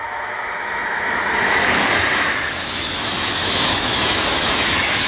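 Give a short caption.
Two fast electric passenger trains pass by one after the other, each a loud rushing of wheels on rail.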